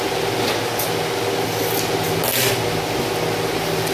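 Cotton fabric strips being handled and laid on a cutting mat: soft rustles and a few light clicks, with one brief sharper rustle about two and a half seconds in, over a steady low hum.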